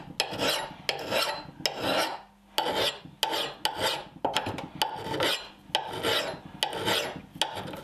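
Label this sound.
metal file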